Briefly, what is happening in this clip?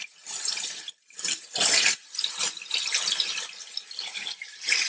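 Seasoned chicken drumsticks sizzling as they are laid into a skillet of hot olive oil.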